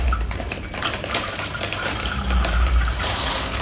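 Dry popcorn kernels poured from a plastic packet into a glass of water: a run of small splashes and light clicks as the kernels drop in.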